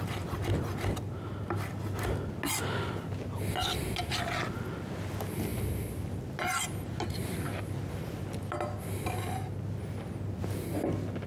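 Kitchen knife knocking and scraping on a wooden cutting board as vegetables are diced, with a metal spoon clinking in a glass mixing bowl. The knocks come singly and at irregular spacing, not as a steady chopping rhythm.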